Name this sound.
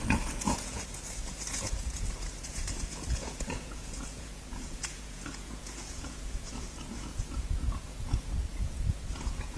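wild boar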